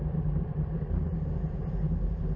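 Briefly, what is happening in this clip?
Steady wind rush and road rumble on the microphone of a camera carried on a racing bicycle at speed.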